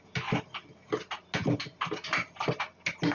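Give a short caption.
Irregular light knocks and clicks of kitchen items being handled, with a few brief sounds in between.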